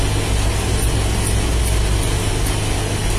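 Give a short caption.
A steady low mechanical hum fills the room.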